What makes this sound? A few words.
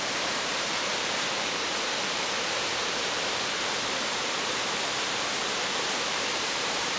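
waterfall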